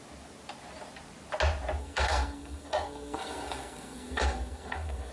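Hard plastic-and-metal clicks and knocks as a Godox LA200D LED video light is handled and fitted onto a light stand, with dull handling thumps. A cluster of sharp clicks comes about two seconds in and another knock just past four seconds.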